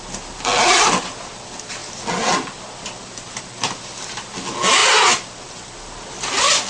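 Suitcase zipper being slid along its track in several short rasping strokes: the locked sliders are run around the case to re-mesh the coil that a pen had split open.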